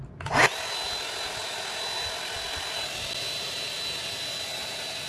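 TechKing 5-in-1 hot-air styler with its curling barrel attached, switched on about half a second in: the fan motor spins up with a quick rising whine, then blows steadily, a rush of air with a high, even whine over it.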